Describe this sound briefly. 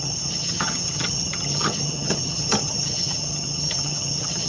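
Steady high-pitched trilling of crickets.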